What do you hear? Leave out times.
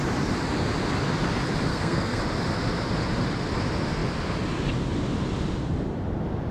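Rushing water of a mountain stream cascading over rocks, a steady loud rush.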